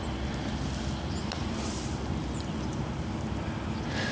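A single faint click of a putter striking a golf ball, about one and a half seconds in, against a quiet, steady background.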